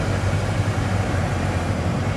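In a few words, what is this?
truck engine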